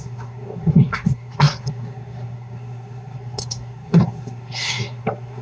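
A handful of scattered small clicks and taps, the loudest about four seconds in, followed by a short hiss, over a steady low electrical hum.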